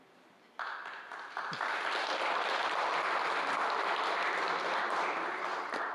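Audience applauding, starting just under a second in, swelling, then dying away.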